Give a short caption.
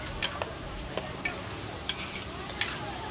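A metal ladle and spatula scraping and clinking against a large metal wok in irregular strokes as chili-coated food is stir-fried, over a steady sizzle.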